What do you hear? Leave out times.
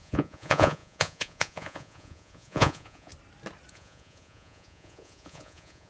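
Irregular sharp clicks and knocks.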